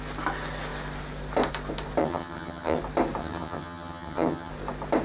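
About seven light, sharp taps and clicks at uneven intervals as a small paint brush and hand tools knock against the painted sample board and easel while fine white veins are put in, over a steady low electrical hum.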